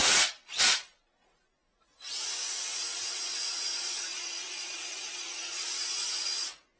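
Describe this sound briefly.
Cordless drill spinning an 8 mm drain-cleaning shaft off a cable drum to clear a blocked toilet drain. A few short bursts come first.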